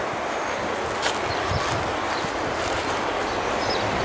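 Soft footsteps on mown grass, a few dull thuds about half a second apart, with a sharp click a little over a second in, over a steady background hiss.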